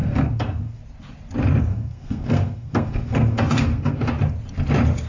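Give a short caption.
Irregular clicks, knocks and scraping from hands and a tool working at the back of a gas cooker to cut off its gas hose.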